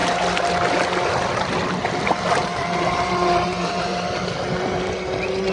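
Radio-controlled model waverunner's motor whining steadily over splashing water and wind noise, slowly fading as the model runs away across the lake.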